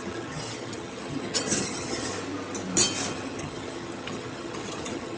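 A spatula stirring bottle gourd and shrimp in a metal kadai, scraping and knocking against the pan a few times, loudest about two and a half seconds in, over a low steady sizzle of the wet vegetables cooking down.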